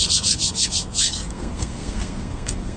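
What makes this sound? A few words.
hands rubbing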